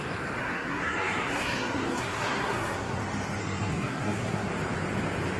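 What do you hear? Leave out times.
Steady outdoor noise of surf and road traffic.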